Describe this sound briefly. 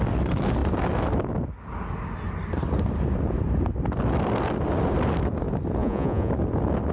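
Car driving along a city street, heard from inside the cabin: steady engine, tyre and wind noise.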